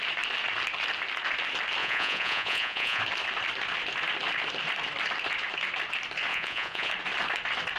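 Audience applauding steadily, thinning out to a few last separate claps near the end.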